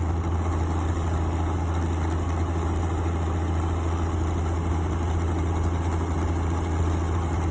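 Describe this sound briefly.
Minneapolis-Moline GBD tractor's six-cylinder diesel engine running steadily with a deep, even drone as the tractor drives along, heard from the operator's seat.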